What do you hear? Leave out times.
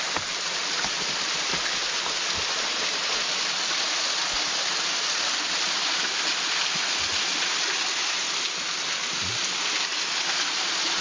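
Small waterfall cascading down rock ledges into a pool: a steady, even rushing hiss of falling water, with a few soft low bumps scattered through it.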